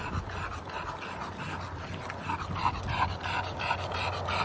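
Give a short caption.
English bulldog panting quickly and evenly, with its rolling skateboard's wheels rumbling on asphalt underneath.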